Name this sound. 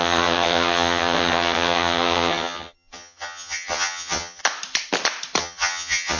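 stream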